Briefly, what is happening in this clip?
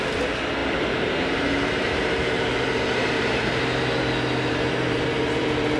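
Steady background chatter of many people.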